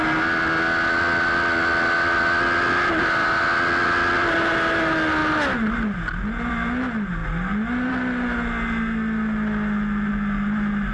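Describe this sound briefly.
Superbike engine heard onboard at race pace, with steady wind rush.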